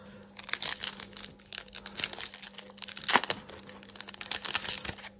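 A foil trading-card booster pack being torn open and crinkled in the hands: a run of irregular crackles and rustles, the sharpest about halfway through.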